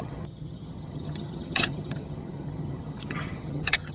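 A few sharp metallic clicks of a wrench on the bolts of a steel antenna-mast base, one about two seconds in and a quick pair near the end, over a steady low background rumble.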